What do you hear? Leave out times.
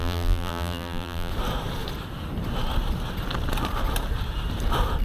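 Mountain bike descending a dirt downhill track at speed: tyres on loose dirt, with frequent rattles and knocks from the bike over bumps, and wind rumbling on the microphone.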